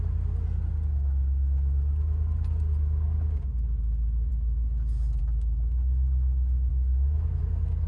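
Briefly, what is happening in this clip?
Range Rover Classic's V8 and drivetrain heard from inside the cabin while driving on a dirt trail.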